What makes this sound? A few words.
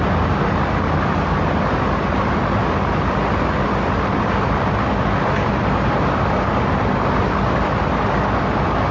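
breaker bar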